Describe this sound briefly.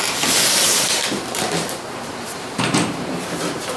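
Foam model glider parts being handled and fitted together on a tabletop.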